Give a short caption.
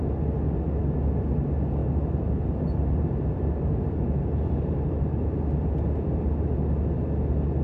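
Steady drone of a Boeing 717-200's rear-mounted Rolls-Royce BR715 turbofans and rushing air, heard from inside the cabin in flight: a deep, unchanging hum under a loud rush.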